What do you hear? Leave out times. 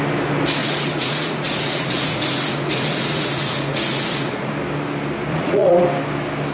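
Gravity-feed paint spray gun hissing in long bursts as the trigger is pulled for each pass of red base coat.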